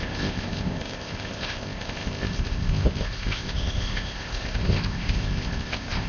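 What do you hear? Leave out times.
Bicycle riding over brick paving, heard through a handlebar-mounted camera: a steady low rumble from the tyres and frame, with frequent small rattles and clicks.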